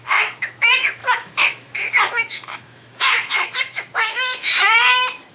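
Goffin's cockatoo chattering in a run of speech-like babble: quick bursts of short syllables with a brief pause about halfway, then a longer, drawn-out call near the end.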